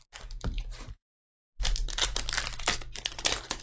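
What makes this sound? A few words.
foil wrapper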